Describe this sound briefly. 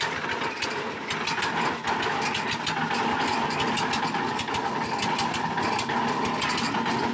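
Engine of a tube-well boring rig running steadily, with frequent sharp clicks over its drone.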